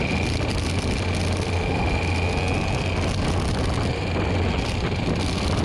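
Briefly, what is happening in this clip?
Two-stroke kart engines racing in a close pack, recorded onboard. A constant high buzz whose pitch rises and falls again and again as the drivers accelerate and lift, over a steady low rumble.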